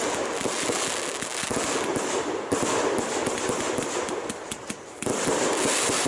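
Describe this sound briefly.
Fireworks display with many shells bursting close together and dense, continuous crackling and popping.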